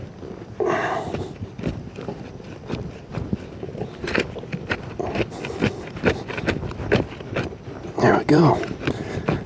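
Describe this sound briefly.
A wooden digging stick is pushed and worked through soil to bore an angled vent hole, making irregular scraping and crunching.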